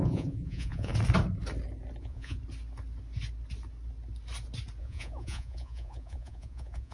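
A cat crunching dry food: faint, irregular little clicks, with two louder low thuds in the first second and a half.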